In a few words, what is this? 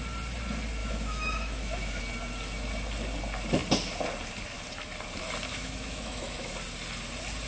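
truck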